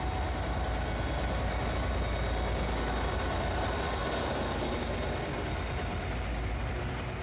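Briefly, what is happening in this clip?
West Coast Railways Class 57 diesel locomotive passing close by.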